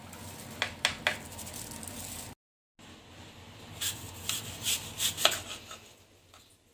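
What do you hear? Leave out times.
Kitchen knife chopping a red onion on a cutting board.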